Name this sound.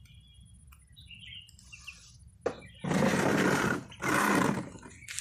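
chicken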